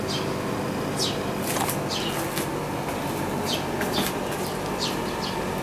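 Small birds chirping, short falling chirps about one or two a second, over a steady low background hum.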